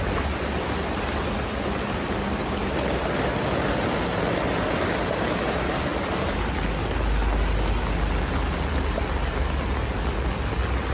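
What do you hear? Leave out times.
Heavy rain pouring steadily onto a nylon tent rainfly and lawn.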